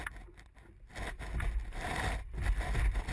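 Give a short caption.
The camera's own sound on a small RS Q'ba sailing dinghy: water sloshing against the hull and wind buffeting the microphone.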